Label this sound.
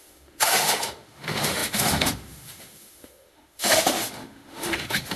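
shovel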